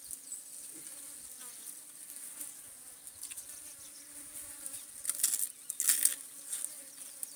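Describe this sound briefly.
Flies buzzing faintly around a person eating, with soft chewing clicks throughout.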